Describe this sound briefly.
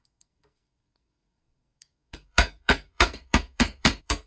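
A small hammer tapping metal fittings into a wooden board with sharp metallic strikes. There are four quick taps.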